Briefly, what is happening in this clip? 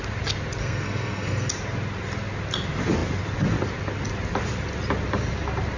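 Close-up eating by hand: scattered small wet clicks and smacks from chewing.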